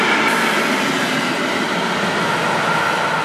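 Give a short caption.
ER9T electric multiple unit passing close by at speed.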